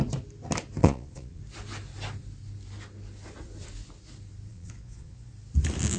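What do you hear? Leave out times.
A few sharp clicks and knocks as a power cord's plug is pushed into a wall outlet.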